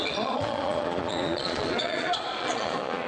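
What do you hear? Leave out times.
Live basketball game in a gym: the ball bouncing on the court, with players and spectators calling out.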